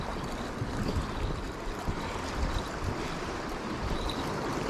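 Steady wind rumbling on the microphone over the wash of the sea at the shore.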